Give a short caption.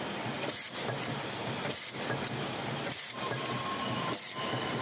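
Cold forging machine running, heading triangular-head anti-theft screw and rivet blanks.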